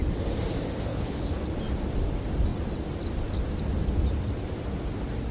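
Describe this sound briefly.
Outdoor ambience: an uneven low rumble of wind on the microphone, with faint, short, high-pitched chirps scattered irregularly throughout.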